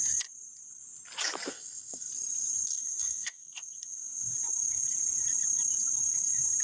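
Insects buzzing in a steady, high-pitched drone that grows louder over the last few seconds, with a few brief clicks and knocks about one and a half to three and a half seconds in.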